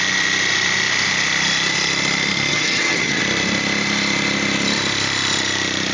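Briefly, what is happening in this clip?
Corded reciprocating saw with a carbide-tipped blade cutting metal.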